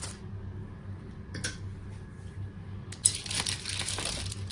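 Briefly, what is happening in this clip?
Metal tongs and a fork scraping and clinking in a foil-lined baking tray.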